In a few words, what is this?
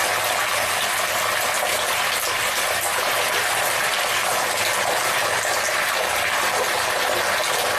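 running water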